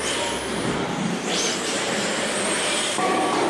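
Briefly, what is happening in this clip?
Radio-controlled race trucks running around a track, their motors whining and rising and falling in pitch as they speed up and slow down.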